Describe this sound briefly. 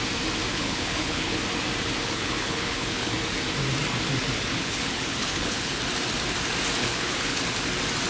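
Model trains running on layout track: a steady rolling hiss from wheels and motors, with no distinct clicks or changes.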